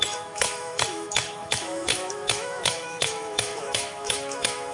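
Hammer blows on the back of a machete blade, a steady run of about three sharp metallic strikes a second, driving the blade into a thick Ficus microcarpa root to split it and hold back its growth. Sustained pitched tones sound under the blows.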